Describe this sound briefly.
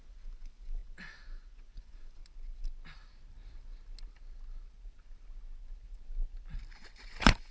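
Water sloshing and splashing against the hull of a sit-on fishing kayak, in a few short washes.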